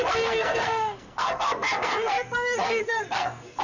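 A dog barking and yipping excitedly in a run of short, high-pitched calls, several a second with brief gaps between them.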